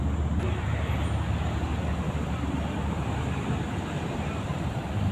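Steady outdoor noise of road traffic, with faint voices in the background.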